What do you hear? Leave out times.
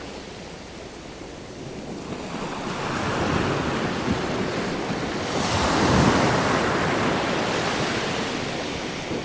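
Gentle sea waves breaking against rocks and washing up a rocky beach, swelling and fading in slow surges.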